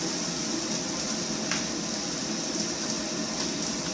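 Garlic and onions sizzling steadily in hot coconut oil in a pan, with a single light tap about one and a half seconds in.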